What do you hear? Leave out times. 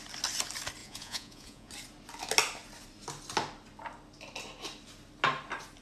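Kitchen utensils clinking and scraping against a glass mixing bowl and dishes, in irregular clusters of short clatter. A faint steady hum runs beneath.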